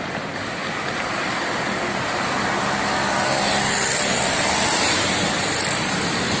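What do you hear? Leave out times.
Road traffic on a busy city street: cars and auto-rickshaws driving past.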